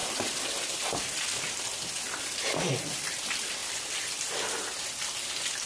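Waterfall water splashing onto rock, an even steady hiss, with a few faint ticks.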